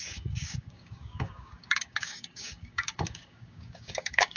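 Aerosol spray-paint can sprayed in several short bursts, each a quick hiss, with a low wind rumble on the microphone underneath.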